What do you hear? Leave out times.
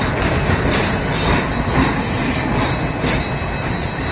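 Train cars rolling past, wheels clicking over rail joints with a faint high wheel squeal.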